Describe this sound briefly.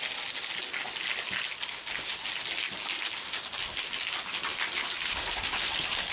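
A thin waterfall stream dropping from a sandstone overhang and spattering on the rock below: a steady hiss of splashing water with fine drips throughout.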